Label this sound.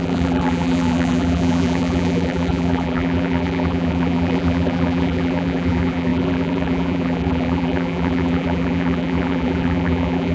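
shaker incubator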